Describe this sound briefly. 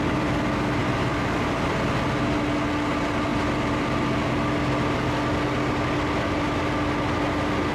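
Diesel engine of a subway snow-thrower work train running steadily with a heavy hum while it clears snow from the tracks.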